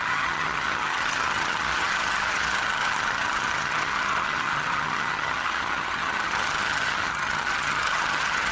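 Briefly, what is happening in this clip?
Honda Foreman 450 ES ATV's single-cylinder engine running steadily while the quad tows two sleds through snow, heard from a camera mounted on its rear rack.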